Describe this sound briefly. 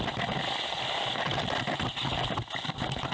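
Industrial gutter vacuum sucking moss and debris through its pole-mounted nozzle: a loud rush of air with rapid rattling and crackling as debris is drawn up the tube.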